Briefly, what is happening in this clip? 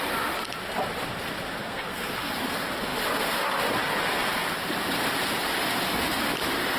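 Pool water splashing and churning as a whitewater playboat kayak is flipped end over end, a steady rush of water with a few sharper splashes.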